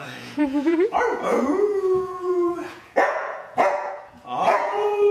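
Samoyed howling and "talking": a wavering call about half a second in, then a long held howl, two short sharp calls, and another held howl near the end.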